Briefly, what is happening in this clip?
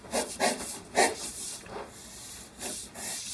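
Pencil sketching on drawing paper: faint, short scratchy strokes in quick, irregular succession.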